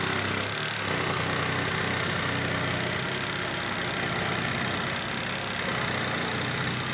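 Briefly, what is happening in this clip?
KIMO cordless reciprocating saw running steadily under load, its blade cutting through a 4x4 wooden post.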